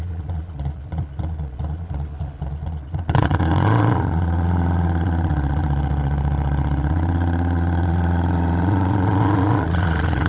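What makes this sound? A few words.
motorcycle engine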